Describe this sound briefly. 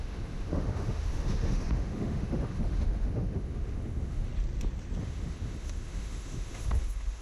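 Mountain bike riding downhill on a dry dirt trail: wind buffeting the microphone and tyre rumble, with frequent sharp rattles and knocks from the bike over bumps.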